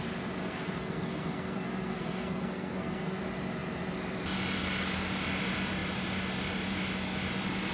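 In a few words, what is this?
grinding wheel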